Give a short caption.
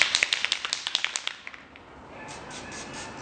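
Aerosol can spraying red assembly lubricant onto camshaft lobes.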